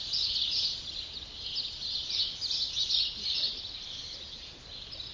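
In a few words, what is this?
birds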